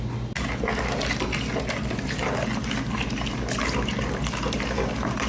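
A metal spoon stirring cherry pie filling in a plastic bowl: a steady wet squelching and sloshing that starts about half a second in, with small clicks as the spoon knocks the bowl.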